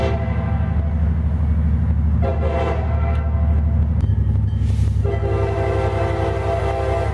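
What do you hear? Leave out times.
Diesel freight locomotive air horns sounding a series of blasts across several short clips.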